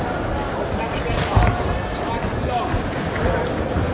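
Thuds of boxers' punches and footwork on the ring canvas over the voices and shouts of a crowd in a hall. One sharp thud about one and a half seconds in is the loudest.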